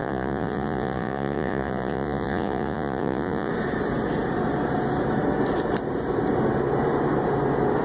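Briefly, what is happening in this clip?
Steady hum and rush of air from the fans and cooling unit of an open refrigerated supermarket meat case.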